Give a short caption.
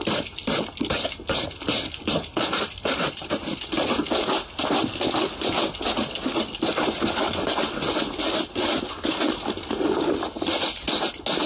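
Shoe polishing.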